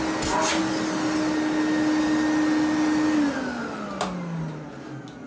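Victor D9 commercial vacuum cleaner's motor running with a steady whine, then switched off about three seconds in and winding down with a falling pitch. A sharp knock about three and a half seconds in. The motor runs smoothly, its fan case taped and inner baffle glued back together.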